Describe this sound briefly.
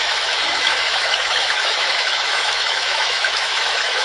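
Waterfall: a steady, unbroken rush of falling water, mostly hiss with little low rumble.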